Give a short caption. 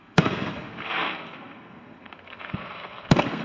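Aerial fireworks shells bursting.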